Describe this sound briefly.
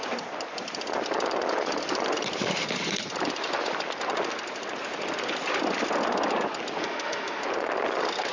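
Wind and waves rushing against a small fishing boat, with a spinning reel being cranked in spells as a hooked fish is fought.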